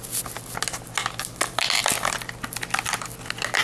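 Lipstick packaging being handled and opened by hand: irregular crinkling and crackling rustles, loudest about two seconds in and again just before the end.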